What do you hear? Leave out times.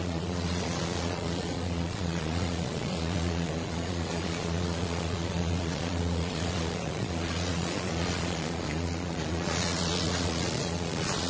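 Steady low drone of a boat's engine under the rush of water along the hull and wind buffeting the microphone.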